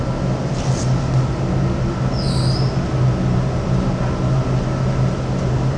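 Steady low hum over even background hiss, with a faint click about half a second in and a short high chirp, like a small bird's, about two seconds in.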